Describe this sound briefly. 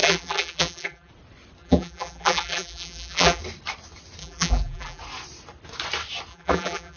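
Die-cut card stock being pressed out of its sheet with a stick tool: irregular sharp snaps and pops as the pieces break free, with paper rustling between.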